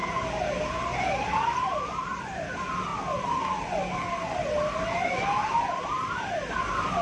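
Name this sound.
siren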